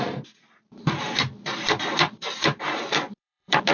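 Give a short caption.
Small magnetic metal balls clicking and clacking against each other as strips of them are snapped together, pressed and pulled apart by hand. The clicks come fast and irregularly, with short rattling scrapes in between.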